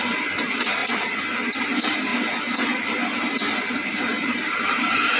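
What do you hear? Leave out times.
Computer mouse clicking.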